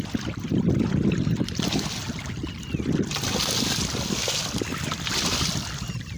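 A hooked fish thrashing and splashing at the surface of shallow water as it is landed by hand. The splashing runs from about one and a half seconds in to near the end, over a steady low rumble of wind on the microphone.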